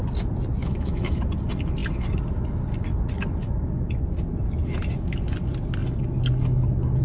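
A person chewing food with the mouth closed, close to the microphone: a string of small wet mouth clicks and smacks over the low hum of a car's cabin.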